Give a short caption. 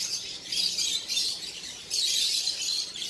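Many small birds chirping and chattering together in a dense, unbroken din.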